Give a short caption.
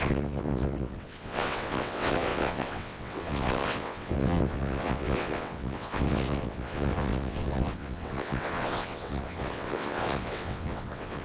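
Wind buffeting the camcorder's microphone in uneven gusts, mixed with shallow seawater sloshing and lapping close by.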